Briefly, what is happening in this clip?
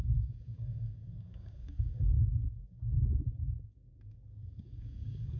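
Underwater sound of a camera moving through shallow reef water.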